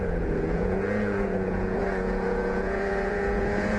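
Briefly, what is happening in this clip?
BMW E30 race car engine heard from inside the cabin, pulling hard through the gears.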